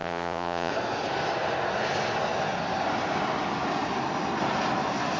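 Jet engines of an Airbus A320-family airliner on final approach with its landing gear down: a steady rushing hiss with a whine running through it, growing louder as the plane comes closer.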